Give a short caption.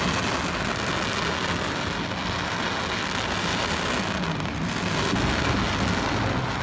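Aerial fireworks display.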